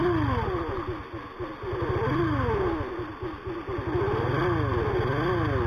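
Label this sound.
motorcycle engine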